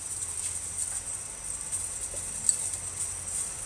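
Pot of pandan water and spices heating on a stove, still short of a full boil. It gives a steady low rumble with a few faint scattered ticks.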